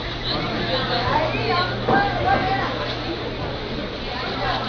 鴨母寮市場, North Dist., Tainan City - Old market
Old market, Sellers selling sound